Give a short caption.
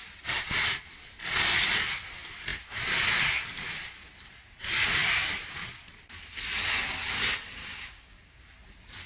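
Dry weeds and brush swishing and rustling as they are pulled up and dragged onto a pile, in about twenty separate strokes.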